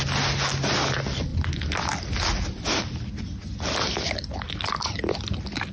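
A dog chewing with irregular crunching bites, the loudest about five seconds in.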